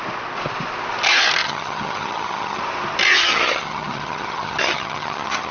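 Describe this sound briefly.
Food-processing machinery running with steady tones.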